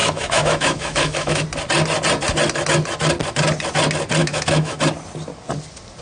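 A lemon being zested on a rasp grater: quick repeated scraping strokes, several a second, easing off briefly near the end.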